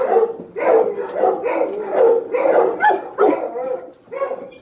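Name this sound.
dog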